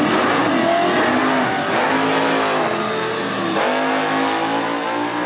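Two drag cars, one an HB Holden Torana, accelerating at full throttle down the strip after a wheelstanding launch. The engine note climbs, drops and climbs again at gear changes about one and a half and three and a half seconds in.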